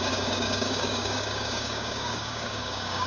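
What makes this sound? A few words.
hum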